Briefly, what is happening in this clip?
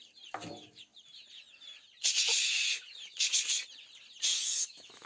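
Chickens disturbed while being shooed out of the coop.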